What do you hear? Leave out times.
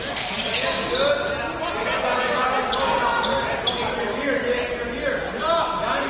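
A basketball bouncing and dribbled on a hardwood gym floor, in repeated short knocks, with players' and spectators' voices in a large gym.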